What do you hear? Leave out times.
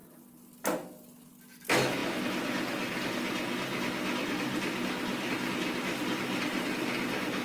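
Metal lathe running while it turns a radius on an R8 tooling shank under flood coolant.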